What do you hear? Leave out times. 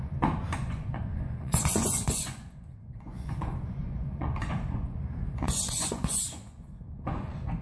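Gloved punches thudding into a round heavy bag hung on chains.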